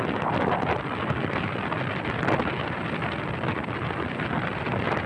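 Wind buffeting the microphone of a moving vehicle, a steady, loud rushing noise with no distinct engine note.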